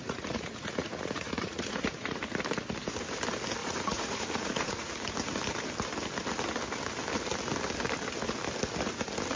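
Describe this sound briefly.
Steady rain falling, full of small individual drop hits.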